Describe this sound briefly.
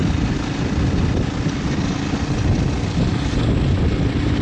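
Motorcycle engine running steadily while riding, heard from the bike itself, with wind rushing over the microphone.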